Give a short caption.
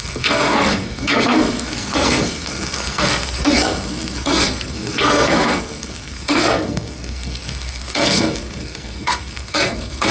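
Diced potatoes and chorizo sizzling on a flat-top griddle while metal spatulas scrape and clack against the steel, turning them over.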